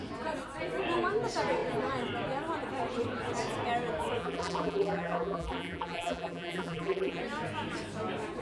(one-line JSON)
{"title": "neoscenes: media arts get-together", "date": "2011-06-08 21:15:00", "latitude": "-37.81", "longitude": "144.96", "altitude": "41", "timezone": "Australia/Melbourne"}